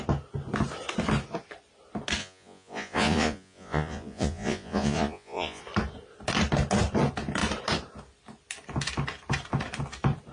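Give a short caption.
Irregular clicks and light knocks of plastic and metal parts being handled: a backrest frame's red plastic bracket being pushed onto bolts in the side of a plastic seat box and a nut being put onto a bolt.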